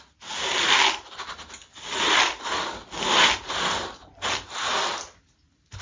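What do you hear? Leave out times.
Carpet rake dragged back and forth through thick carpet pile.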